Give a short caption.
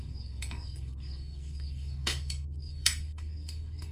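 Potting soil and pots handled during repotting.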